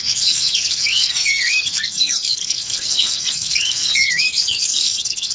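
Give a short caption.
Bird-lure recording of a noisy flock of many kinds of small wild birds chirping and twittering together in a dense, unbroken chorus.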